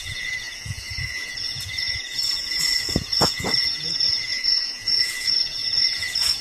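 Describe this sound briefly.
Forest insects calling: several high, pulsing calls overlap.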